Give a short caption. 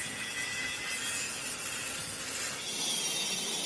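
Handheld electric angle grinder grinding a large cast metal spur gear: a steady high whine and rasp as the abrasive disc bears on the metal, its pitch and tone changing abruptly several times.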